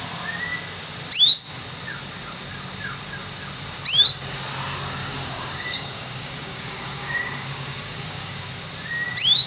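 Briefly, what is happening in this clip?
Canary giving sharp, steeply rising 'cuit' calls.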